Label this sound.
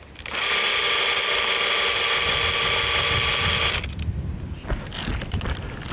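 cine camera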